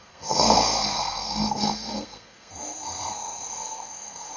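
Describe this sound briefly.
A person snoring in their sleep.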